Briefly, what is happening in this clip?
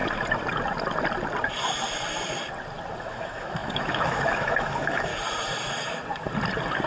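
Scuba regulator breathing underwater.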